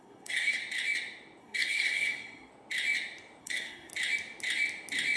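A tiny pencil stub twisted in a small handheld pencil sharpener, making repeated scraping strokes. The first strokes are longer, then they come quicker and shorter, about two a second near the end.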